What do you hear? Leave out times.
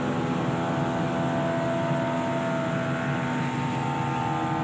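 New Holland wheat combine harvester running steadily.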